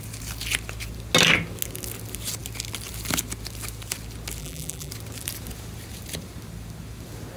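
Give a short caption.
Pink glitter slime peeled out of a small plastic tub.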